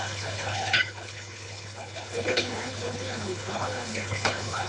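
Sliced onions sizzling as they fry in oil in a pan, a steady crackling hiss. A few sharp clinks of dishes come through it, about a second in, halfway through and near the end.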